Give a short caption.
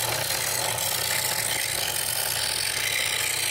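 Scroll saw running with a number 3 blade, the blade stroking up and down as it cuts the fretwork pattern in the wood, a steady mechanical run with a low hum. The sound breaks off in several short silent gaps.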